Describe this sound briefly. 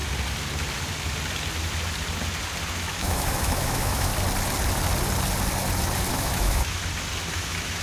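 A small waterfall spilling over stone walls into a creek makes a steady rushing, splashing water noise.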